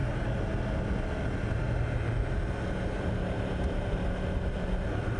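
A 2016 Yamaha YZF-R1M's crossplane inline-four engine running steadily at cruise, heard from on board the motorcycle under an even rush of wind and road noise.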